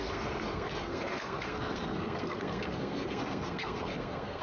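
Railroad passenger coaches rolling past at close range: a steady rumble of steel wheels on the rails with irregular clicks as the wheels cross the rail joints.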